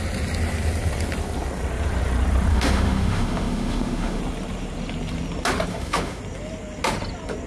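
A motor vehicle engine running, swelling to its loudest about two and a half seconds in and then easing off, with several sharp knocks in the second half.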